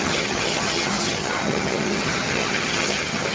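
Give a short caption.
Heatstore Tornado Select electric hand dryer switching on suddenly and blowing steadily: a loud rush of air with a steady motor whine.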